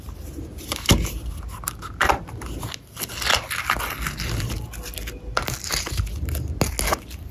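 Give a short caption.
Hands opening and handling small plastic containers: irregular clicks and taps from lids and caps, mixed with short bursts of rustling and crinkling.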